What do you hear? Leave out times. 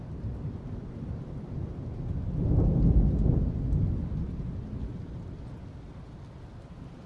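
Steady rain with two rolls of thunder.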